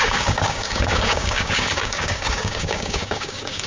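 Handling noise as a plastic-wrapped diamond painting canvas is gathered up and slid off a tabletop work surface: plastic rustling, with irregular clicks and knocks throughout.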